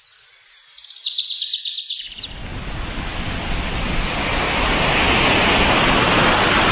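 Small birds chirping in quick, high trills for about two seconds, then sea waves breaking: a steady rush of surf that builds slightly.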